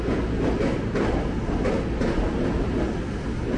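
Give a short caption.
KRL Commuter Line electric train running on the rails: a steady low rumble.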